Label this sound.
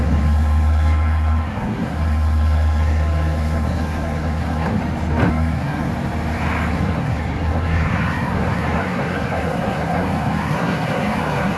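excavator engine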